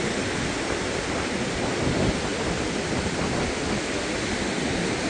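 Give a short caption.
Steady roar of a rough sea's surf breaking on the beach, mixed with wind rumbling on the microphone.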